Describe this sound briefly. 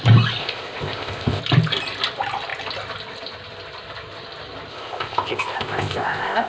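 Scattered clinks and knocks of kitchen dishes and utensils, with some water sounds, over a faint steady hiss and hum.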